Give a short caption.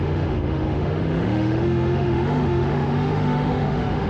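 Dirt late model race car's V8 engine heard from inside the cockpit while lapping a dirt oval. The engine note climbs and holds under throttle, dips sharply as the driver lifts, and swells again several times.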